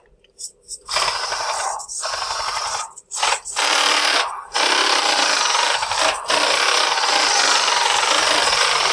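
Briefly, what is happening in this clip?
A 1/28-scale RC car's brushless motor, run by a Furitek Momentum sensorless ESC, driving the car about on a wooden desktop: a steady gritty whir of motor, gears and tyres on wood.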